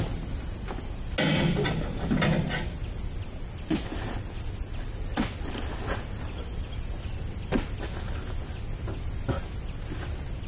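Steady high-pitched insect drone, with a few scattered thuds and knocks; the loudest comes about a second in.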